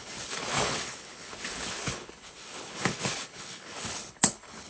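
Sleeping bag fabric rustling and swishing as the bag is crammed by hand into its stuff sack, with one sharp click or knock about four and a half seconds in.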